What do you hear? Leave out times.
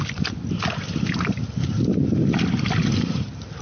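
Shallow muddy water splashing and sloshing under bare feet and grabbing hands.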